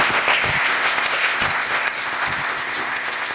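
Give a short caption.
Audience applauding.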